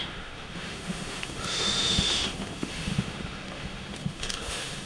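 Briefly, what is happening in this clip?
Large wok of water at a rolling boil.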